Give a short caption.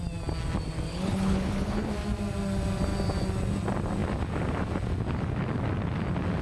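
DJI Phantom quadcopter's electric motors and propellers buzzing, heard from the camera on the drone itself, the pitch rising and falling as the throttle changes while it manoeuvres.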